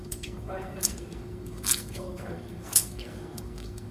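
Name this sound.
hand washing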